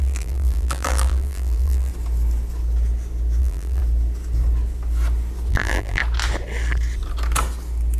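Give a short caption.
Plastic keycaps being pulled off a mechanical keyboard with a keycap puller.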